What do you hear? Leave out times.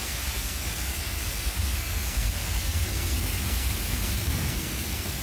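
Heavy rain pouring onto a flooded yard, a steady hiss.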